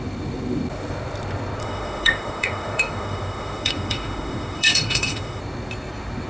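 Metal wire hooks and lighter parts clinking against glass jars: a few sharp, ringing clinks from about two seconds in, then a quick rattle of clinks just past five seconds, the loudest.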